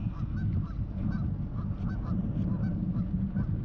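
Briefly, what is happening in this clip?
A flock of geese honking, many short calls overlapping throughout, over a steady low rumble.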